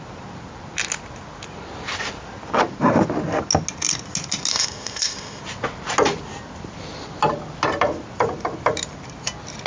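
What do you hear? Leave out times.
Clicks, taps and light rattles of the aluminium oil catch can and its metal bracket being handled and fitted back against the firewall in the engine bay.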